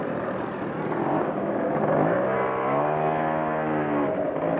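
A motor vehicle's engine in the street, its pitch rising about two seconds in, holding for a moment, then easing off, over steady street noise.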